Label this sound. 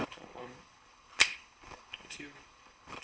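finger flick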